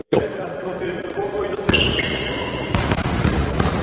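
Several basketballs being dribbled on a gym floor, the bouncing starting about two seconds in and running on as overlapping thuds. A few short high squeaks sound among the bounces.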